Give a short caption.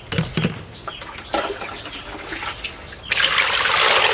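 Water splashing and sloshing in a metal basin as pork bones are washed by hand.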